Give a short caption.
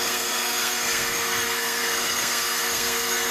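6-foot-wide bandsaw mill running steadily as its band blade cuts a slab lengthwise through a willow log: a constant drone with a few held whining tones over it.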